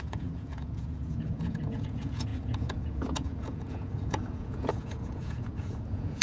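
Scattered small clicks and taps as the wiring connector is handled and plugged into the top of the Haldex AWD pump's control module, with a sharper click about six seconds in. A low steady hum runs underneath.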